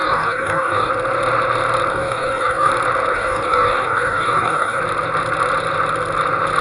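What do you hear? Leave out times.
Westfield sports car driving at a steady cruise, heard from its open cockpit: a steady engine note over wind and road noise.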